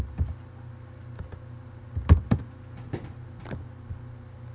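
Scattered computer keyboard and mouse clicks, about six sharp taps, with the loudest pair about two and a half seconds in. A steady low hum runs underneath.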